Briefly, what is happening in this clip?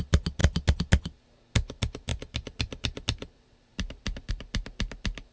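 Typing on a GMK67 mechanical keyboard with Gateron Yellow Pro linear switches and NuPhy Halo KOP-profile PBT keycaps.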